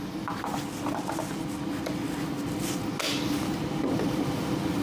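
Handling of a Ryobi 18V LED clamp light and its battery: a few light plastic clicks over the first two seconds, then one sharper click about three seconds in.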